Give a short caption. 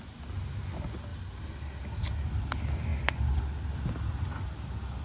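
Low wind rumble on the microphone, with a few small clicks and rustles as fingers handle and peel a small adhesive mounting pad.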